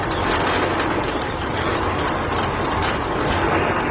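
A miniature DIY concrete mixer running: its small electric motor and gears turn the drum while wet concrete slurry churns inside, making a steady gritty rattle.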